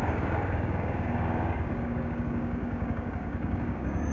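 Motorcycle engine running steadily with a dense, even low rumble.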